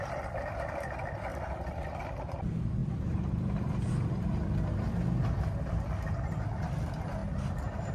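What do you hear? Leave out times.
Street traffic: vehicle engines running and passing.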